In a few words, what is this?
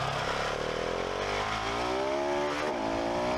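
motorcycle engine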